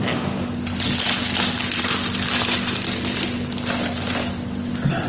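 Small clear plastic parts bag of Lego pieces being crinkled and opened, an irregular crackle that is busiest from about a second in and dies down near the end.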